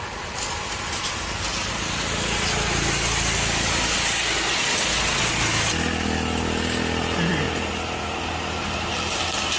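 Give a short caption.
Street traffic.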